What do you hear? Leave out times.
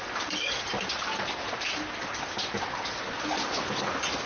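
Pork pieces sizzling and crackling in hot fat in a wok over a wood fire, a steady hiss full of irregular pops.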